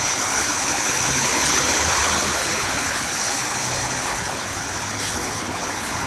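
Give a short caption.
City street traffic noise: engine hum from a city bus moving off down the street and from cars driving past, steady throughout.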